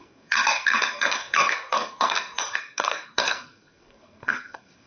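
A quick run of light, sharp taps, about three a second, then two more near the end: a small plastic cup being tapped to shake seasoning out into a bowl of flour.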